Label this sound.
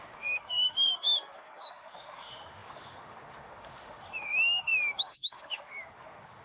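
bushchat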